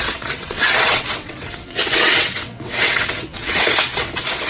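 Plastic shrink-wrap on a perfume box crinkling and tearing as it is worked off by hand, in repeated bursts of rustling about a second apart.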